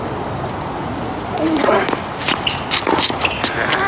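Tennis racket striking the ball on a second serve, a single sharp crack about two seconds in, followed by a few lighter knocks of the ball in play.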